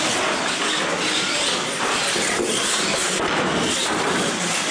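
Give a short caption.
Radio-controlled monster trucks racing on a concrete floor: a steady rush of tires and running gear, broken by many sharp knocks and clatters as they hit and land off plywood ramps.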